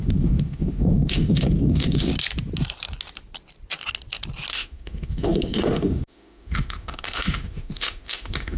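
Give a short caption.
Clicks and clacks of a BB pistol's plastic and metal parts being handled and fitted together.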